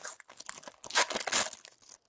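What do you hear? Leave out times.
Foil wrapper of a trading-card pack being torn open and crinkled, in several quick rips.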